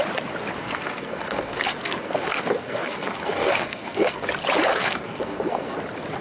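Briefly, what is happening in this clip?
Water lapping, splashing and gurgling against a plastic kayak hull as the kayak moves, with many small irregular splashes.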